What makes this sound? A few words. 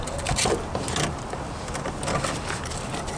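wrench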